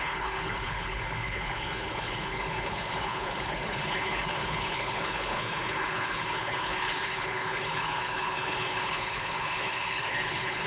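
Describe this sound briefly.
Boeing 747-400's four General Electric CF6 turbofans running at taxi power as the jumbo jet taxis toward the microphone: a steady jet rush with a high whine and a lower hum held throughout.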